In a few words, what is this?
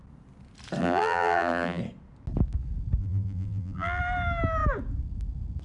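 human voice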